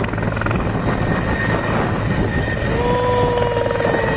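Helicopter lifting off and climbing away overhead, its rotor and turbines running loud and steady. A high steady whine runs through it, and a lower tone joins about three seconds in, sliding slightly down.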